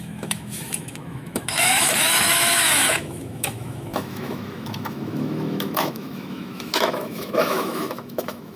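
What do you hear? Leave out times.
Small plastic and metal parts of an angle grinder's toggle switch clicking and knocking as they are handled.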